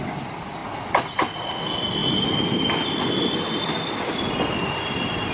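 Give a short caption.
Diesel railcar pulling into a station and braking.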